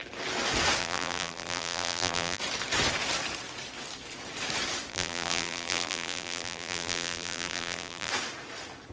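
Plastic packaging bag crinkling and crackling as a couch seat cushion is pulled out of it. It starts suddenly just after the start and stops about a second before the end.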